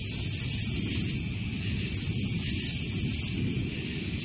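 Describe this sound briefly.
Night insect calling in a rhythmic, high-pitched buzz.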